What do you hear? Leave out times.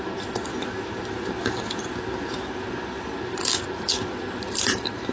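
A cockatoo playing with hard toys: scattered sharp clicks and clinks, irregular and with short pauses, over a faint steady hum.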